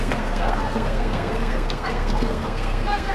Manarola, marina - row of boats
row of boats rising and falling on waves hitting the rebounding form the pier. lots of people around, running, swimming, sunbathing on the rocks.